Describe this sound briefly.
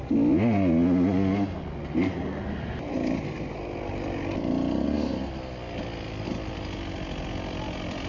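Husqvarna TE 150 two-stroke single-cylinder engine revving hard, its pitch swinging up and down repeatedly.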